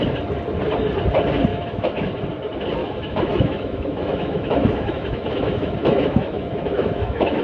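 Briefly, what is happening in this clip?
Ohmi Railway 220-series electric car running at speed, heard from inside the car. Its nose-suspended traction motors and gears give a steady whine, with the clickety-clack of wheels over rail joints.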